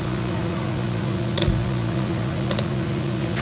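A few faint computer mouse clicks, about a second apart, the last two close together, over a steady low hum.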